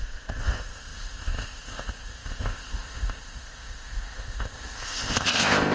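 Water rushing and the microphone buffeting as a rider slides down a dark water slide, with scattered knocks of the camera against the slide. About five seconds in comes a loud splash as the rider plunges into the pool.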